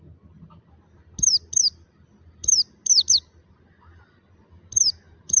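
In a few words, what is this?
white-eye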